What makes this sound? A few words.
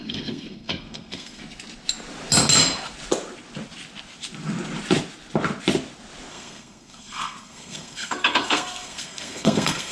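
hammer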